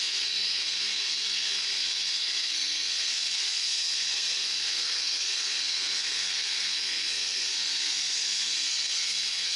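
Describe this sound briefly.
Crude oil tank cars of a freight train rolling past: a steady hiss of steel wheels on the rails with a low hum underneath, swelling a little now and then, with no distinct rail-joint clicks.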